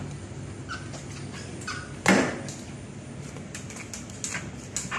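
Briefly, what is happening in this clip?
A large grouper being handled on a plastic cutting board.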